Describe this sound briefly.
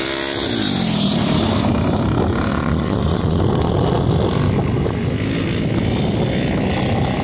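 Modified racing lawnmower engines running hard on the track.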